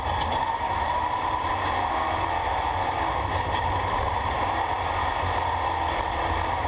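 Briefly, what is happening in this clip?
Off-road race truck driving at speed on a dirt track, its engine running with a steady loud drone whose pitch rises and falls a little, heard from inside the open, netted roll-cage cab.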